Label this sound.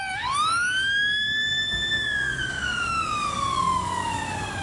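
fire truck siren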